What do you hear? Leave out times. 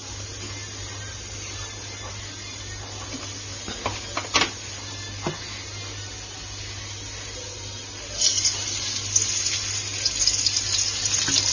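Garlic cloves and sliced onion sizzling in hot oil in a steel karahi over a gas burner, with a metal spoon scraping and clicking against the pan as it is stirred.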